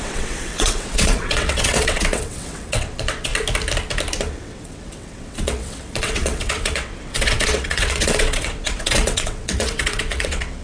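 Computer keyboard typing: faint runs of quick keystrokes, with a pause of about a second around the middle.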